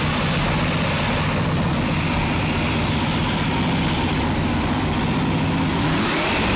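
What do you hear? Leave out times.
Chevrolet small-block V8 fitted with twin turbochargers, running loud and steady on a first test run without boost, to check that every cylinder fires.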